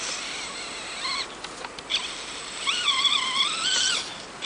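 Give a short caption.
Axial radio-controlled crawler's electric motor and geartrain whining in repeated throttle bursts, the pitch rising and falling with each burst and cutting off between them. The truck lies on its side in a snowbank and makes no headway.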